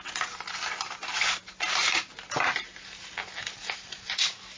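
Packaging of a small eyebrow-pencil box being handled and opened: scattered clicks and rustles, the sharpest about two and a half seconds in and again near the end.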